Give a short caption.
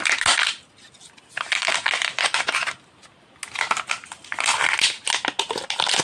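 Foil wrapper of a Kinder Joy egg being crinkled and torn off by hand, in repeated bouts of crackling.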